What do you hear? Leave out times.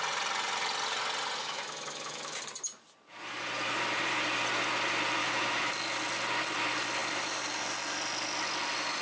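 Bench power tools working small birch-plywood parts in turn.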